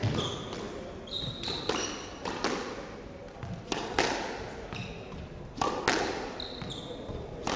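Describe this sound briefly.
Squash ball being hit back and forth.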